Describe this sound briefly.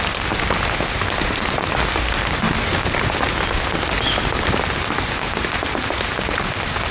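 Heavy rain falling steadily on surfaces: a dense, even hiss with many sharp drop ticks all through.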